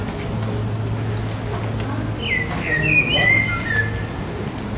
The rain ends at the end of the day, around 6PM during summer 2014, and a bird starts to sing, in a peaceful ambiance in an upper Belleville backyard in Paris. Raindrops keep falling on metal and glass. Distant chuch bell.
Paris, France